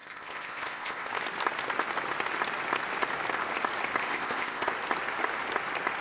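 Applause from a crowd. It fades in just after the start and then holds as steady clapping.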